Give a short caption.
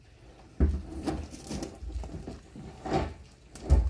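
Rinse water from a garden hose sloshing inside a plastic drum as it is tilted and rocked to wash out soap suds, with irregular thumps from the drum being handled.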